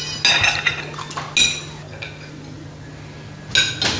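Cutlery clinking against plates as people eat: four sharp clinks with a short ring, spaced unevenly, over a low steady hum.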